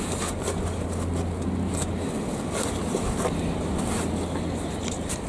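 Tulle netting rustling softly in short scattered bursts as it is handled and wrapped around a metal seed tray, over a low steady hum that fades out about three and a half seconds in.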